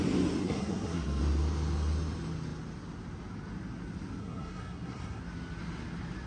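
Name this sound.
truck engine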